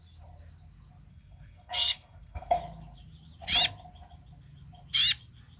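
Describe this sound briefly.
Caged male purple-throated sunbird (kolibri ninja) giving its basic call.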